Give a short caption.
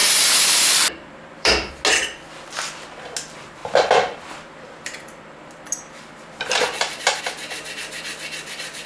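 Metal clanks and rattles of brake parts being handled.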